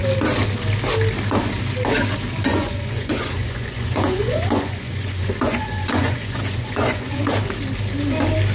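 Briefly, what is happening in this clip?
Metal spoon stirring and scraping egg and tomatoes frying in an aluminium pan, with the sizzle of the frying and repeated sharp clicks of the spoon against the pan. A steady low hum runs underneath.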